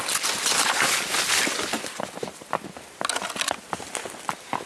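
Rustling and scraping of brush and branches against a rider's clothing and the camera while riding a mule through timber, dense at first, then giving way to scattered knocks and clicks.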